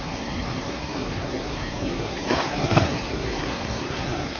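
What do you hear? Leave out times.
Steady rush of water from a stream and waterfall.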